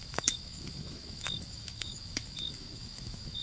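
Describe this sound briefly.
Small wood campfire crackling, with scattered sharp pops.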